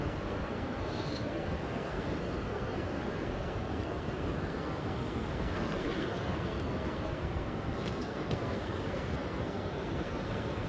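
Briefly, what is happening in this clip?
Madison River current rushing steadily, with wind buffeting the microphone.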